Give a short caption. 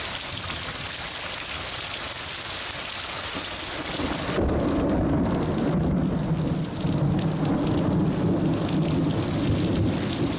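Heavy rain pouring steadily.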